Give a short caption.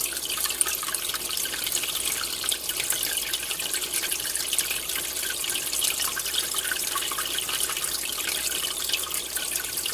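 Aquarium water trickling and bubbling steadily, a constant fine splashing with a crackle of tiny drips.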